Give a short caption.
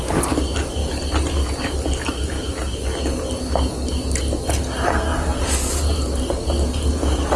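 Close-miked eating of instant noodles: slurping noodles in and chewing them.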